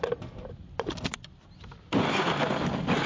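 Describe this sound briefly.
Electric mixer grinder blending rambutan flesh, sugar and milk into a milkshake. A few clicks.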